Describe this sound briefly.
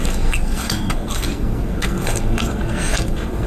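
Puffed rice crackling and crunching as fingers mix and crush it together with a syrup-soaked gur rasgulla in a steel bowl: many small, irregular clicks.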